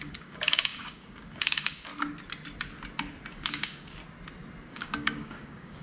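Sharp metallic clicks and short ratcheting clatters in irregular groups, as metal engine parts and tools are handled.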